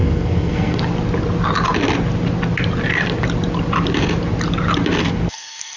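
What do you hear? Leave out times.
Granola in yogurt being chewed.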